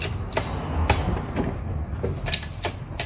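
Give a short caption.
Hydraulic shop press forcing a steel sleeve down on a new suspension bushing in a control arm.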